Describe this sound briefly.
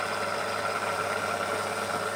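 Bizon combine harvester's diesel engine and threshing machinery running steadily while harvesting oats, a constant mechanical hum that grows slightly fainter as the machine moves away.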